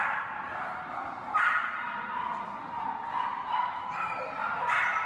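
A dog whining and yipping in a high pitch almost without pause, with sharper, louder yelps at the very start, about one and a half seconds in, and about five seconds in.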